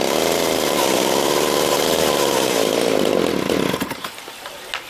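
Homelite 330 chainsaw's two-stroke engine fires on a pull of the starter cord and runs for a little under four seconds, then dies out. The owner puts the saw's trouble staying running down to fuel starvation at the carburettor.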